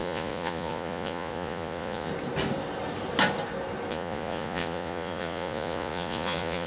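Steady mechanical hum with a constant mid-pitched tone, overlaid by scattered sharp clicks and taps; the loudest two come about two and three seconds in.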